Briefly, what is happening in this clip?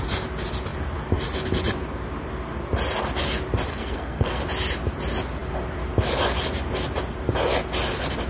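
Sharpie marker drawing on lined notebook paper.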